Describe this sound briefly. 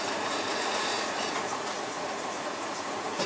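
A belt-driven heater-collar making machine running with a continuous mechanical clatter as a sheet-metal collar turns on its rotating head.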